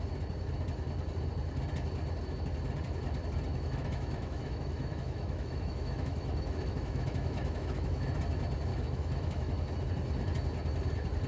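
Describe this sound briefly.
Diesel-electric freight locomotive BNSF 7876 idling: a steady low engine rumble, with a faint thin high whine held over it.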